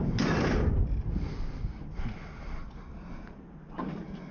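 Metal scrap being shoved into a loaded pickup bed: a loud metallic scrape and clatter about half a second in, trailing off into lighter rattling, with a sharp knock near the end.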